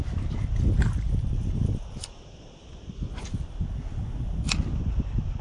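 Wind rumbling on an action camera's microphone, easing off for about a second near the middle. Four sharp ticks come at an even pace, about one and a quarter seconds apart.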